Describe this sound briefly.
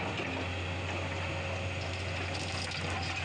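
Excavator bucket dumping loads of sand and stones into a tipper truck's steel body, heard as bursts of crunching, clattering impacts a few times, over the steady low hum of heavy diesel engines running.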